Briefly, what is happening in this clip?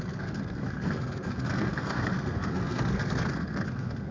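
Inside a car driving on a snow-packed, slushy road: steady engine and tyre noise, with scattered sharp clicks and ticks throughout.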